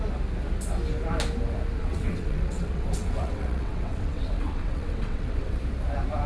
Beitou Park, Taipei City - Night in the park
Old people playing chess, Behind the traffic noise, Sony PCM D50 + Soundman OKM II